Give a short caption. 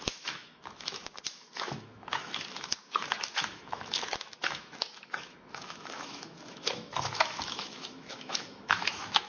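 Hands squeezing and kneading a jiggly water slime topped with a crust of small beads and glitter, making irregular crackles and pops.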